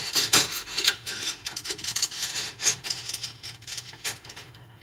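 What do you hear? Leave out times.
Metal mounting hardware handled: bolts and an aluminium rail clinking and scraping against an aluminium Z-bracket on a solar panel frame.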